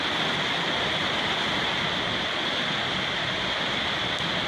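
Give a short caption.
Fast-flowing creek running high and muddy with rain: a steady, even rush of water.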